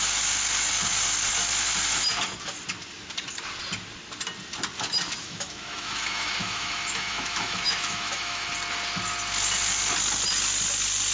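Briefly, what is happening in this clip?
Automatic single spot welding machine for tin cans working through its cycle.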